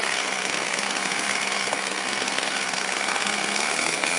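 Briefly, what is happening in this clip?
Radio-controlled floatplane's motor and propeller running with a steady buzz.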